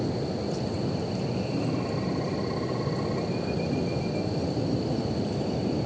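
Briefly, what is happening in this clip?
Woodland ambience: a steady high-pitched drone and a low, even rush.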